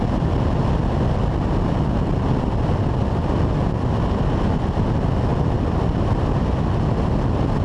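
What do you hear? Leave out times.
Steady in-flight noise of a Piper Super Cub light aircraft, heard from a camera on its wing: airflow rushing over the microphone with the engine's drone under it, unchanging throughout.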